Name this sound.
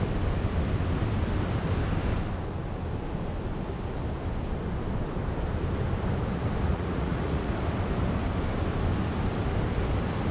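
waterfall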